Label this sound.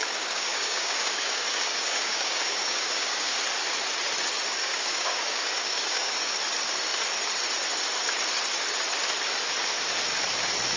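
rain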